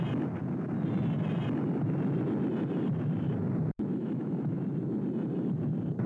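Steady, loud rumbling noise, like wind on a microphone, broken by a split-second dropout about four seconds in.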